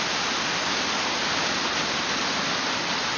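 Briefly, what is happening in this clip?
Steady loud rush of whitewater pouring through rocky rapids and small falls.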